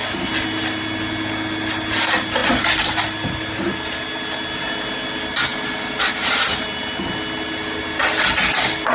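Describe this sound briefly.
White polystyrene foam board being handled.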